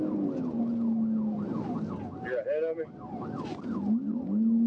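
Police patrol car siren on a rapid yelp, sweeping up and down about three to four times a second, over the pursuing car's engine at speed. The engine eases off about half a second in and picks up again near the end.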